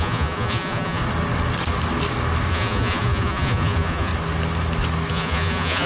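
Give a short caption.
Paper and a plastic sleeve rustling and crinkling as a passport is slid out of a cut-open visa envelope. Scattered light clicks run through it.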